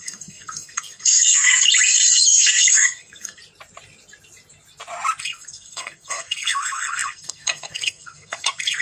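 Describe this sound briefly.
Budgerigar calling: a short whistled warble.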